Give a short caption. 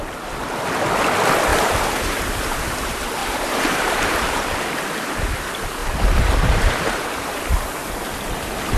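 Sea waves washing.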